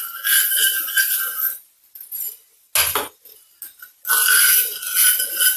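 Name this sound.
sugar pouring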